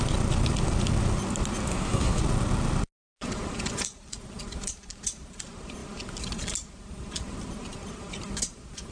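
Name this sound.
metal part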